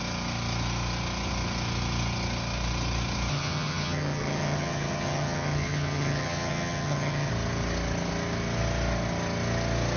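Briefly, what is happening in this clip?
A motor engine running steadily with a low, even drone. The sound changes abruptly at a few points, as if several clips were joined.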